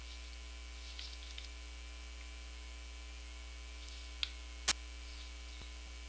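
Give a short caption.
Steady low electrical mains hum, with a few faint clicks.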